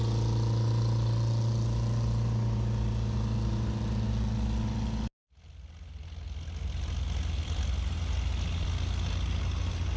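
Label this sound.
bulldozer engine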